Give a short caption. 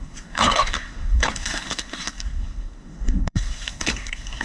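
Irregular sharp knocks and cracks of wood being chopped, with rustling between strokes.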